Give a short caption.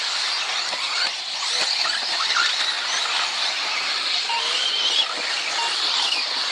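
Several radio-controlled off-road race cars running round the track together, a steady high-pitched whine with short squeals coming and going.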